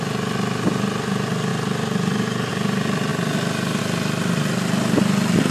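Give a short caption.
A 6 hp outboard motor on a small inflatable running steadily at low speed, a constant drone.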